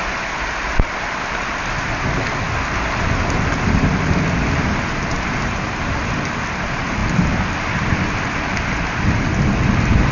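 Steady hiss of heavy rain with floodwater running over a road, under a low rumble that swells and fades several times. A single sharp knock about half a second in is the loudest sound.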